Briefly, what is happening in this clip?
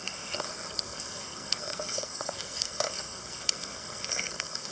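Small irregular clicks and taps of a signal crayfish's legs and claws on a white tray, over a steady hiss.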